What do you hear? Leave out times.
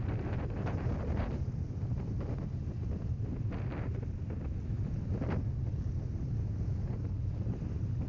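Wind blasting on a GoPro's microphone while skiing down a groomed piste, a loud steady low rush. Over it, the skis' edges scrape and hiss on the packed, corduroy snow in irregular strokes as the skier turns.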